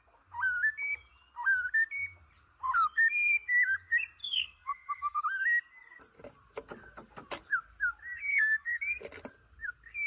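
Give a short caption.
White-rumped shama singing.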